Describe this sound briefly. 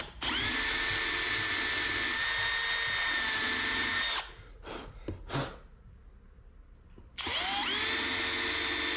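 Cordless Milwaukee M12 drill boring into a cast-iron side-valve Ford cylinder head, drilling the holes for a metal-stitching lock across a crack.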